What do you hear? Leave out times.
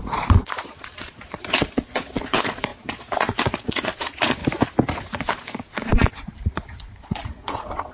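Footsteps of a person walking in running shoes on a gravel and dirt path: a quick, uneven series of steps.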